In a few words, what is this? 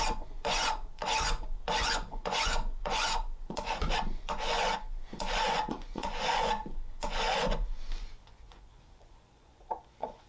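metal file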